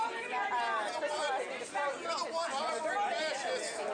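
People talking, with several voices overlapping in an unclear crowd chatter.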